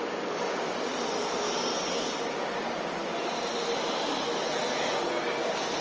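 Simco CNC-620R spring forming machine running, feeding steel wire and coiling it into a spring: a steady mechanical noise with a high hiss that comes and goes twice.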